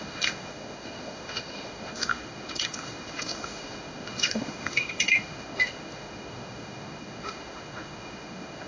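Close-miked mouth sounds: chewing and wet lip smacks and finger licking, a scatter of sharp clicks, loudest about five seconds in, fading to a few faint ticks near the end.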